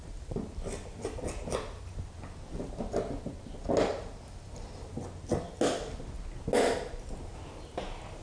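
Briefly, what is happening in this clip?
Metal scissors snipping meat and tendon off a pheasant's wing bones.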